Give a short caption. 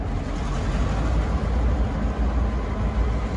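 Slow freight train passing: the wheels of a tank car and boxcars rolling over the rails, with the low rumble of the lead pair of EMD GP38-2 diesel locomotives running as they pull away. The sound is a steady, heavy rumble.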